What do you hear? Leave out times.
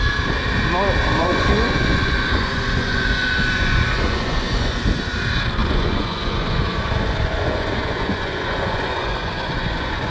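KTM Freeride E-XC electric motor whining as the bike pulls away.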